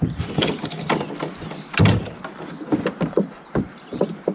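Scattered knocks and clunks on a canoe's hull as gear and the catch are handled aboard, with one louder thump about two seconds in.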